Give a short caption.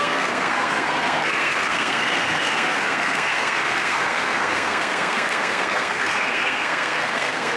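Sustained audience applause filling a large amphitheatre, steady throughout.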